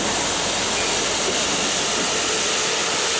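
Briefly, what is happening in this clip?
A diesel locomotive hauling an AquaTrack leaf-clearing train, with water tank cars, passes close by.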